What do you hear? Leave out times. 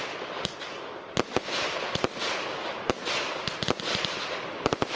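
A Double Gold Box 2.0 firework cakebox firing a rapid string of shots.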